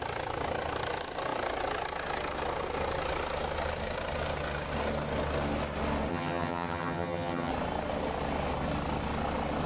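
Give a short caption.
Police helicopter hovering low and descending to land, its rotor and engine making a loud, steady noise.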